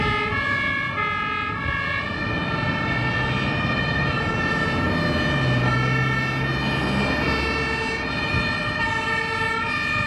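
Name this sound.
siren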